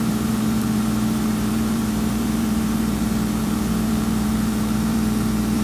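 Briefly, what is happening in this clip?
Steady, even hum of a cine film projector running, with several held tones and no changes.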